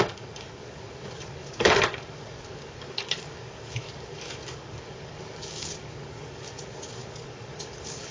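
Handling noise on a hard plastic tool case: two loud clunks about two seconds apart as the power tool and paint bottle are set into it, then a few light clicks and rustles.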